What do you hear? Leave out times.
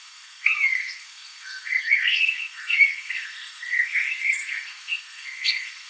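Forest birdsong: several birds chirping and singing in short overlapping calls and trills over a faint steady hiss.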